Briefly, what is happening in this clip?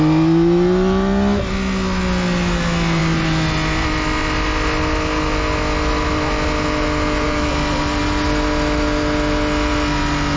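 2022 Yamaha XSR900's inline three-cylinder engine through its stock exhaust while riding.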